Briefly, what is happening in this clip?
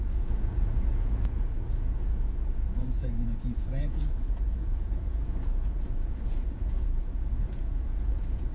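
Troller 4x4 driving through town streets, its engine and road noise heard from inside the cabin as a steady low drone.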